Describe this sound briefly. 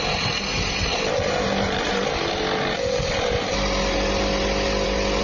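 Electric rotary carving tool with a burr bit running at a steady whine while carving wood. The sound shifts abruptly several times.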